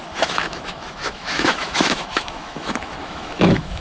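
Clicks and rustles of gloved hands handling AR-15 magazines and belt gear, with one louder, deeper knock about three and a half seconds in.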